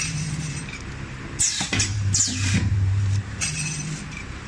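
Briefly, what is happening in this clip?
ZT-38K vertical sachet packing machine running through its packing cycle.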